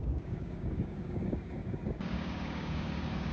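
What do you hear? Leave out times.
Engine noise on a ride. A heavy low rumble in an open-sided vehicle gives way to a long-tail boat's exposed engine running steadily at speed.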